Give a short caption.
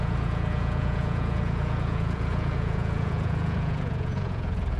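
Deutz 5206 tractor's three-cylinder air-cooled diesel engine, heard from inside the cab, working steadily.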